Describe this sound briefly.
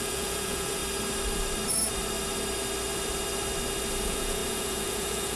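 20 W fiber laser marking anodized aluminum: a steady, drill-like high-pitched buzz from the galvo scanner and laser pulsing.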